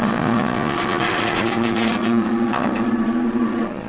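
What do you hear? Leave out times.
Y81F-3150 hydraulic metal scrap baler running, its hydraulic power unit giving a steady hum.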